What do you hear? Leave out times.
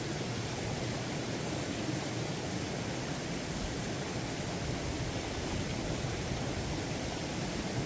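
Mountain stream water running over granite boulders.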